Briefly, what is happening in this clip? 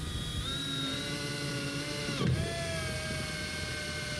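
Milwaukee cordless drill spinning a small bit, drilling a pilot hole through a truck's steel bed floor.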